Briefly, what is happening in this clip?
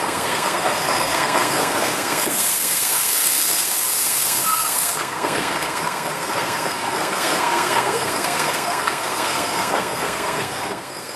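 Climax geared steam locomotive working along the line, heard from an open car just behind its tender: a steady mix of engine noise and the clatter of wheels on rail.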